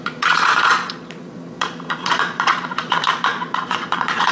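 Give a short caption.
Small hard plastic toys and a plastic toy dog house handled on a stone countertop: many quick clicks and taps, with a couple of short scraping or rubbing bursts as the little house is pushed and scrubbed.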